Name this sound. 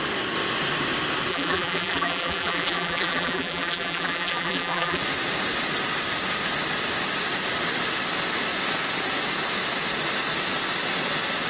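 jet engine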